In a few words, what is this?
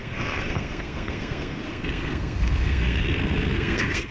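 wind noise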